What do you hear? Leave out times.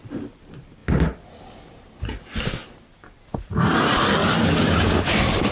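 A long straightedge knocked and shifted about on a template sheet, with a few separate knocks.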